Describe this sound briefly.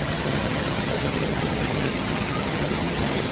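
Loud, steady rush of falling and flowing water from a waterfall.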